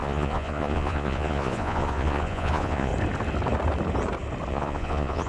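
Loud, steady wind buffeting the microphone, with the rumble of a moving vehicle underneath.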